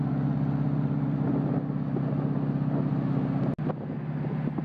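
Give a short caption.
Open-top buggy's engine running steadily while driving, with road and wind noise.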